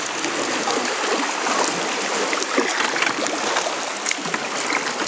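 Lake Superior water lapping and splashing against the sandstone walls of a low sea cave around a kayak: a steady wash broken by many small splashes and drips.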